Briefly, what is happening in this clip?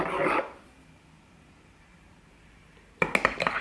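A metal spoon scraping and clinking against ceramic mugs in four short bursts, the third a quick run of sharp clinks.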